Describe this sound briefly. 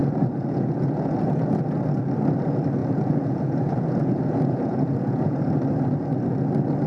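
Steady wind and road noise on a bicycle-mounted camera riding in a pack of road cyclists: air rushing over the microphone with tyre hum on the tarmac, at an even level throughout.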